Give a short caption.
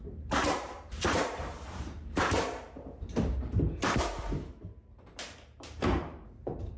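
Pneumatic nail gun firing nails through wooden furring strips into wall studs: a string of sharp shots, irregularly spaced, some in quick pairs.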